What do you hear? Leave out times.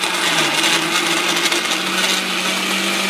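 Personal blender's motor running at full speed, pureeing frozen fruit and greens into a smoothie.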